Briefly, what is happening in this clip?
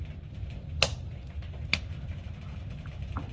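Wooden boards knocking and clattering as they are unloaded from a pickup truck's bed: a few sharp knocks.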